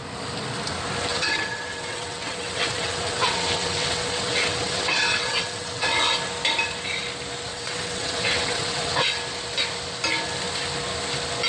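Sliced onions and chillies sizzling as they fry in coconut oil in a pan, with a spatula stirring and scraping against the pan every second or two. A steady hum runs underneath.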